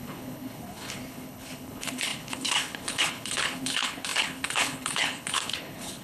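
Hand-twisted pepper grinder crunching peppercorns, a quick run of dry grinding clicks about three a second, starting about one and a half seconds in and stopping near the end.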